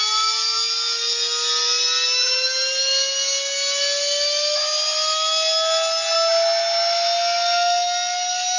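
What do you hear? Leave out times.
Small vacuum cleaner motor whining as it is run up on rising voltage.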